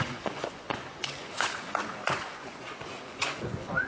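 A nohejbal (football tennis) ball being kicked and bouncing on a clay court during a rally: about eight sharp thuds, the three loudest coming close together around two seconds in.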